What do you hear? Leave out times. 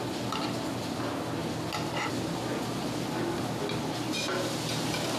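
Kitchen cooking sounds: metal utensils clinking and scraping against pans, with meat sizzling in a hot pan.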